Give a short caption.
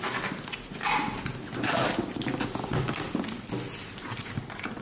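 Corrugated cardboard shipping box being opened by hand: taped flaps pulled apart and lifted, with irregular tearing, scraping and rustling of cardboard and several sharp knocks as the box is handled.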